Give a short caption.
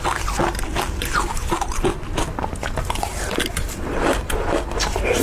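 Shaved ice with matcha and milk powder being bitten and chewed close to lapel microphones.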